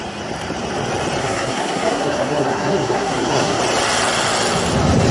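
Nissan Pathfinder's 3.3-litre V6 engine pulling hard as its tyres churn through deep snow, a steady drone that grows louder from about four and a half seconds in as the SUV comes closer.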